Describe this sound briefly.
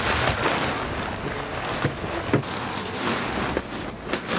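Nylon tent fabric rustling and crumpling as it is folded and pressed into a bundle.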